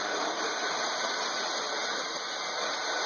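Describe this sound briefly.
Lionel electric toy train running on its metal track close by, a steady whirring rumble of motor and wheels that swells slightly as it nears.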